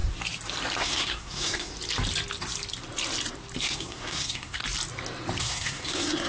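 Wooden spoon stirring tagliatelle through a thick, creamy sauce in a non-stick frying pan: soft, irregular wet clicks and scrapes, with a low steady hum underneath.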